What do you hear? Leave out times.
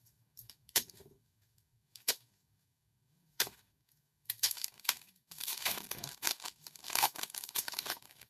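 Foil wrapper of a Pokémon booster pack being crinkled and torn open by hand.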